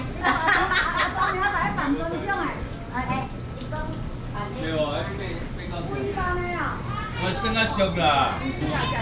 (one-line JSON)
{"title": "西屯市場, Xitun Dist., Taichung City - Walking in the market", "date": "2017-03-22 12:34:00", "description": "Walking in the market", "latitude": "24.18", "longitude": "120.64", "altitude": "99", "timezone": "Asia/Taipei"}